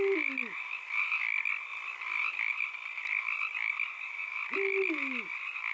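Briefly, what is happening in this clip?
A dense, steady chorus of calling animals, like a night frog chorus.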